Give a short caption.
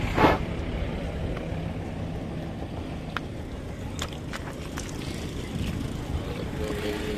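Steady low engine rumble and hum.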